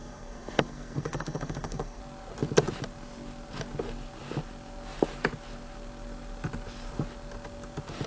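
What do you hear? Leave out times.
Irregular keystrokes on a computer keyboard, scattered clicks with short pauses between, over a faint steady hum.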